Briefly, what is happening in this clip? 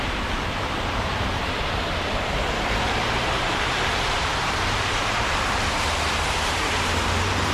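Steady city road traffic.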